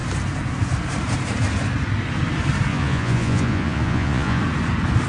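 Steady road traffic noise from a nearby busy road: a constant low rumble and hiss of passing cars.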